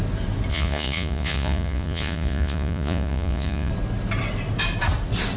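Kitchen clatter: a metal spatula clinking and scraping against pans and plates, with scattered sharp clicks over a steady low hum.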